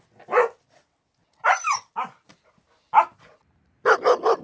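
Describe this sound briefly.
A dog barking in a long run of short, sharp barks, singly and in quick bursts.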